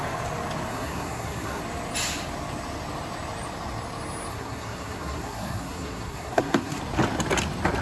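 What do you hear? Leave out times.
Autocar ACMD rear-loader garbage truck's engine running as the truck pulls up and stops.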